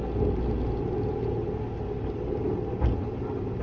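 Sailplane's main wheel rolling out on a wet asphalt runway, heard inside the cockpit: a steady rumble that eases about a second in, with a couple of short bumps near the end.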